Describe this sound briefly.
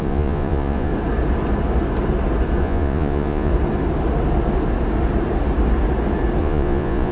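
Steady low rumble of an approaching Norfolk Southern train, slowly growing louder.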